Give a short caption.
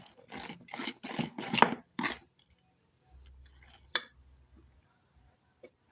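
A metal utensil stirring thick banana oatmeal pancake batter in a bowl, making irregular wet scrapes and clinks against the bowl.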